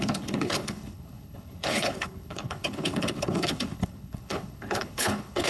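Sharp plastic clicks and clacks from a Panasonic dual-cassette boombox being worked by hand: buttons pressed and the deck 2 cassette door ejecting open, in scattered bursts with short pauses between them.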